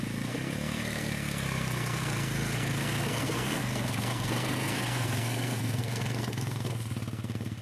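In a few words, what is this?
ATV engine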